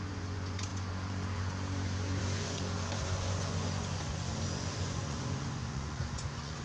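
A motor engine running steadily, a low hum that grows a little louder midway. A couple of light clicks, as of a spoon against a bowl, sound over it.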